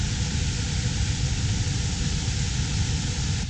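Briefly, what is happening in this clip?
Combine and tractor running steadily in the field.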